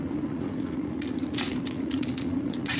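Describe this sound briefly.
Chef's knife cutting mushrooms and bell peppers on a wooden cutting board: the blade knocks on the board in irregular clusters of strokes, over a steady low hum.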